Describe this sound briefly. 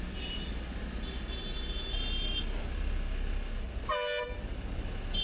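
Bus diesel engine running steadily with a low drone inside the driver's cabin, while vehicle horns honk several times. A higher horn sounds a few times.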